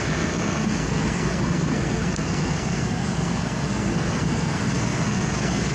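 Steady outdoor background noise with a low hum, and a single short tick about two and a half seconds in.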